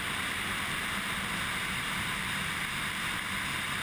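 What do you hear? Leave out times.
Steady rush of wind over a wing-mounted camera on a Super Decathlon aerobatic plane in a sideslip on approach to landing, with the low drone of its engine underneath. The sound stays even throughout, with no distinct touchdown bump.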